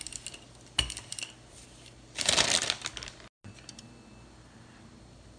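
Wooden rolling pin working dough on a floured silicone baking mat: a sharp knock about half a second in, then about a second of louder rolling noise in the middle. The sound drops out for a moment, then only quieter scattered handling clicks follow.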